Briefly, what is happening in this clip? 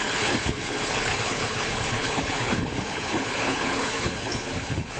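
SM42 diesel locomotive departing with double-deck coaches.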